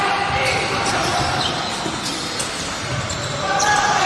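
Futsal ball being played on an indoor court: a few sharp knocks of the ball being kicked and striking the floor over the steady background noise of the crowd in the hall.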